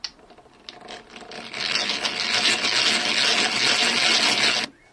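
Hand drill with a twist bit boring a hole into a wooden rail through masking tape. A few light clicks as the bit is set, then about three seconds of steady drilling that stops suddenly.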